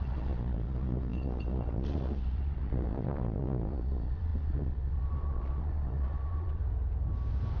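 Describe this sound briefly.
Steady low engine rumble with scattered knocks and clanks of strap hardware as ratchet straps are thrown over the load and handled.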